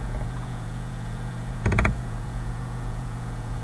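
A quick run of three or four computer mouse clicks about halfway through, over a steady low hum.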